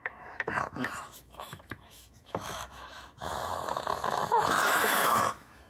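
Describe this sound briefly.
Mouth noises of someone eating a handful of cooked rice: short wet clicks and smacks of chewing with a full mouth.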